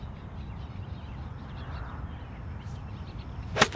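Golf iron striking the ball from a rough lie under a tree: one sharp crack near the end, over a steady low background rumble.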